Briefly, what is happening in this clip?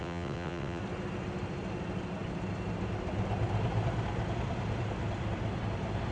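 Diesel engines of two coupled shunting locomotives idling steadily.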